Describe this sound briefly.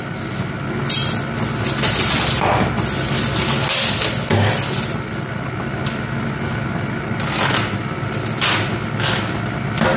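Kitchen handling at a counter: a knife cutting kernels off a corn cob, with scattered clinks and knocks of the knife, bowl and dishes, about a dozen in all, over a steady low background hum.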